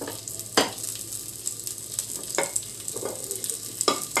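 Ghee sizzling in a non-stick frying pan around a mound of brahmi-leaf pakora batter, with a few sharp clicks, the loudest about a second in.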